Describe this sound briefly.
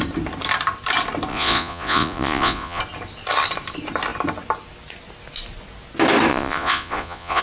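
Socket ratchet clicking in runs of rapid clicks as a half-inch bolt is backed out of a small engine.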